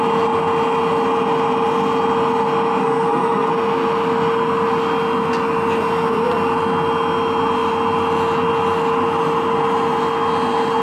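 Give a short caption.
PDV 40 podiatry drill with dust suction running steadily while its sanding bit grinds callus off a heel: a constant motor hum with one steady tone over an even airy suction noise.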